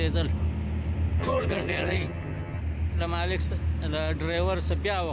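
A man's voice singing in drawn-out, wavering phrases over a steady low engine drone.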